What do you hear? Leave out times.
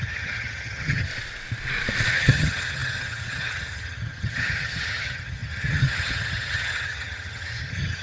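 Skis sliding over packed groomed snow, a steady hissing scrape that swells in irregular louder surges as the edges bite, the strongest late on.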